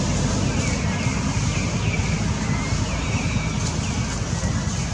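Wind buffeting the microphone, a steady low rumble. Behind it, short high falling chirps repeat about once or twice a second.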